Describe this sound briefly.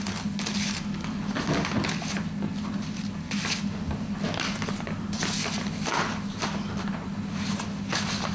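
Paper rustling, crinkling and tearing in scattered short bursts as an envelope is opened and a letter handled.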